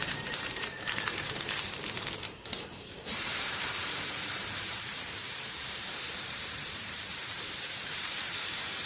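Hot oil crackling in a greased frying pan. About three seconds in, it turns suddenly into a steady sizzle as wet wheat-and-banana dough lands on the hot pan and starts to fry.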